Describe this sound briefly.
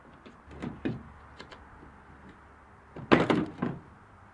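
Light plastic clicks and knocks as a Ford F-150 tail light assembly is worked loose by hand.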